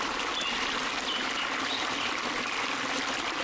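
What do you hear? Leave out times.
Water trickling steadily.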